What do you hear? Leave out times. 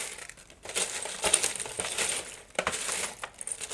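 Small metal screws and nuts clinking and rattling continuously as hands rummage through a parts tray searching for nuts.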